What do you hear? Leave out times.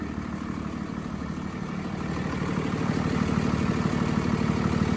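Freightliner M2 106's diesel engine idling steadily, heard up close at the open engine bay, with a low pulsing throb.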